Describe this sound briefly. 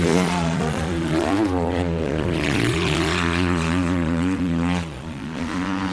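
Dirt bike engine revving, its pitch climbing and falling again and again as if through gear changes.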